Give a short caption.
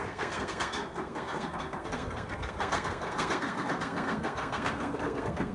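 Roller coaster chain lift hill clattering as a floorless coaster train is hauled up the incline: a steady mechanical rattle of rapid clicks.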